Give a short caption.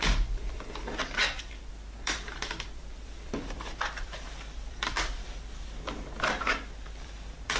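Plastic CD jewel cases clicking and knocking together as they are handled and lifted off a wooden tabletop: an irregular run of sharp clacks and light scrapes.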